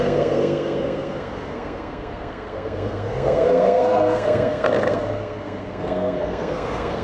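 Porsche 911 (992) twin-turbo flat-six accelerating away, its engine note dropping back then rising sharply about two and a half seconds in to its loudest point, with smaller surges after.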